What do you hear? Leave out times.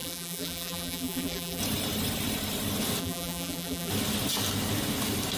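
Potatoes in an oyster-sauce glaze bubbling and sizzling gently in a wok over low heat, with a spatula stirring and now and then clicking against the pan.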